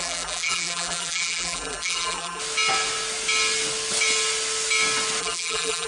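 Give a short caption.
Steam locomotive working.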